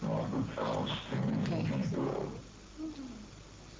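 A voice saying a few indistinct words for about two and a half seconds, followed by a short falling vocal sound.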